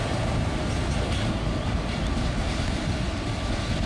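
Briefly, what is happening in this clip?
WAG-7 electric freight locomotive passing close at speed.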